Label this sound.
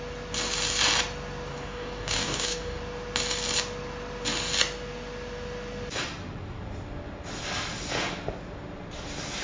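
arc welder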